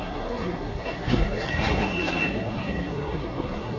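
Train running at the station, a steady rumble with a thin high-pitched squeal of the wheels or brakes for about a second midway, and a low thump about a second in.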